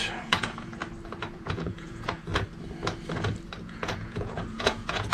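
Steel bolts clicking and tapping against a metal bracket and the hard plastic cart bed as they are pushed into their holes by hand: a string of irregular small clicks, a few a second.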